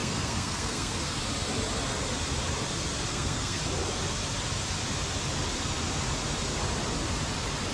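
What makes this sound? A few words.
pressure washer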